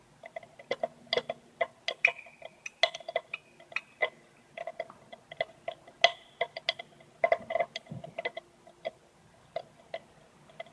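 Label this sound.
chemical reaction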